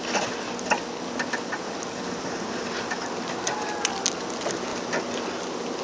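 Falling snow ticking and pattering: scattered soft ticks over a steady faint hiss, with a sharper tick near the end.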